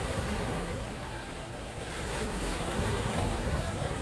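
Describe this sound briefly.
Rough-sea surf.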